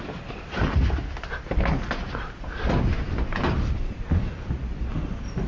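Scattered knocks and thumps on a corrugated sheet-metal shed roof as a person climbs and shifts about on it, about five separate knocks over a few seconds.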